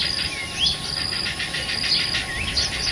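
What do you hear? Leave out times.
Baya weavers calling: quick down-slurred chirps and chattering.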